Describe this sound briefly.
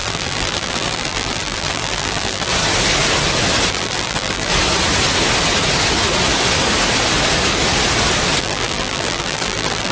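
Steady rain, an even hiss with no single drops standing out.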